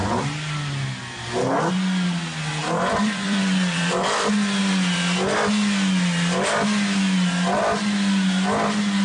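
Toyota Vios four-cylinder engine revved in quick throttle blips, about one a second, its pitch rising and falling with each. Every blip brings a brief rush of induction noise through an aftermarket chrome intake pipe and cone air filter.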